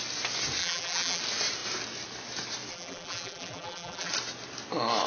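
Thin plastic bag rustling and crinkling, with small ticks, as the phone wrapped in it is handled and lifted from its cardboard box. A short vocal sound comes near the end.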